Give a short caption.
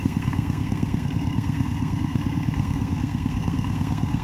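Small engine idling steadily, with a fast, even pulse that does not change.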